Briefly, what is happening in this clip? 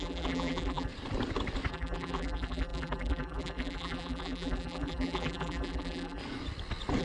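Mountain bike ridden downhill over a dirt forest trail.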